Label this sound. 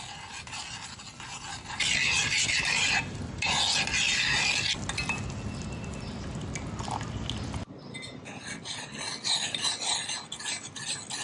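spoon stirring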